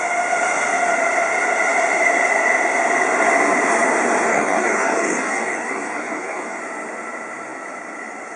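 A three-car JR Central 373 series electric multiple unit passing through the station without stopping. The rumble of its wheels on the rails carries a steady high whine, growing to a peak about three and a half seconds in as the cars go by, then fading as the train draws away.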